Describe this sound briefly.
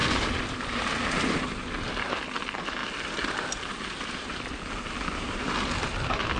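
Mountain bike riding fast down a loose gravel trail: a continuous rumble of tyres over stones with scattered clicks and rattles from the bike, and wind buffeting the microphone.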